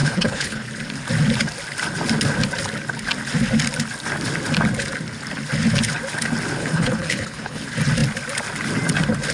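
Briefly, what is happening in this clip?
Rowing double scull under way.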